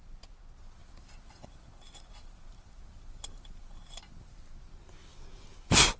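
Small metallic clicks and ticks as a hurricane lantern's wick knob and globe are handled. About five and a half seconds in there is one short, loud scratch and flare of a match being struck.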